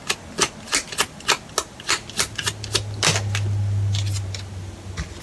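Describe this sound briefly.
Tarot deck being shuffled by hand.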